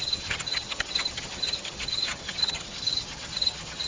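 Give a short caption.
Insect chorus.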